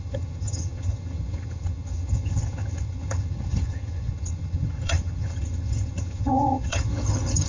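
Hens pecking wet mash from a stainless steel bowl: scattered soft pecking ticks, with two sharp clicks of beaks striking the bowl about four and a half and six and a half seconds in. A short, low hen cluck comes just before the second click.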